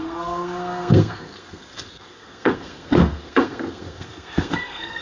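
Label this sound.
rooster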